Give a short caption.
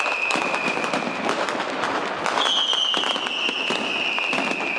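Fireworks display: dense crackling and popping of bursting shells.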